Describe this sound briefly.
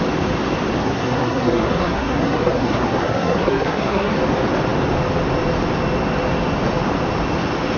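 Jet airliner engine noise.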